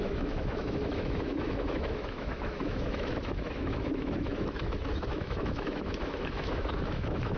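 Mountain bike rolling fast down a rocky trail: a steady rush of wind on the microphone, with tyres crunching over loose stones and a constant rattle of small knocks from the bike.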